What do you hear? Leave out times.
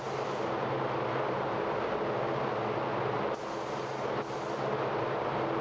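Steady rushing hum of the spray booth's air handling.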